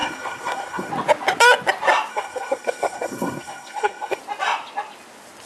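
Nagoya Cochin chickens cackling in a run of short, harsh calls, the loudest about one and a half seconds in, dying down near the end. It is the hens' cackling passed from bird to bird through the flock.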